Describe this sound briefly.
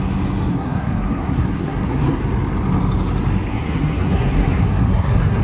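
Heavy diesel engines of a JCB backhoe loader and a combine harvester running steadily, the machines working to free the harvester from mud.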